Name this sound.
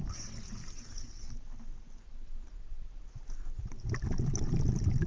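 diver breathing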